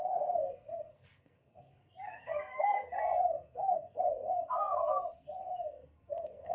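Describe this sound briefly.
Spotted doves cooing in near-continuous, repeated coo phrases, with a few short higher chirps from another bird.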